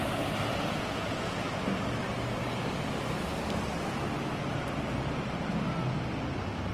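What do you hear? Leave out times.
An ambulance driving past.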